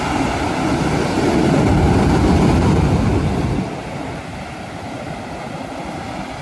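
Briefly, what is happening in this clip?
Rough sea surf breaking on a sandy beach.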